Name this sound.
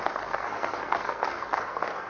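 applause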